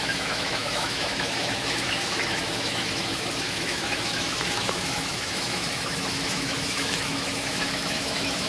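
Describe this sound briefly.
Steady rush and trickle of water circulating in a saltwater aquarium, under a low steady hum.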